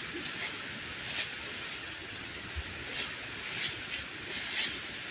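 Steady high-pitched drone of insects, with a few faint, brief, indistinct sounds scattered through it.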